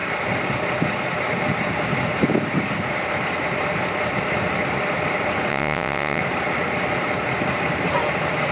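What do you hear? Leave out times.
Steady road-traffic noise of vehicles driving through an intersection, with engines running.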